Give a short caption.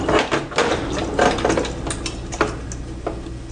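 Irregular clicks, clinks and light knocks of small metal parts and fittings being handled inside an opened Saeco Magic Deluxe espresso machine, as hardware is moved over to its boiler, above a steady low hum.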